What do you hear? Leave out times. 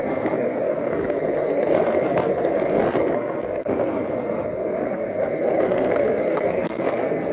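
Steady rushing noise of downhill skiing: wind on the camera's microphone mixed with the scrape of carving skis (Laser SL) on packed snow.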